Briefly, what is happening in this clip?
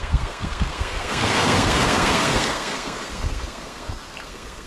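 Wind buffeting the microphone over small waves washing onto a sandy beach.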